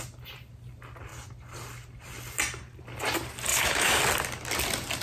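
Crunching and crackling from eating and handling boiled seafood: shells and wrappings worked by hand. There is one sharp snap about two and a half seconds in, and a louder stretch of crackling near the end.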